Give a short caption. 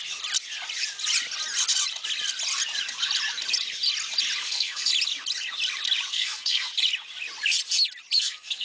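Many budgerigars chattering together: a dense, unbroken stream of quick high chirps.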